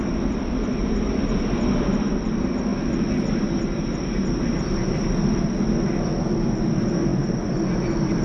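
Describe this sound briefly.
Boeing 757-200 freighter's twin jet engines at high thrust on the takeoff roll: a loud, steady rushing noise with a thin high whine running through it.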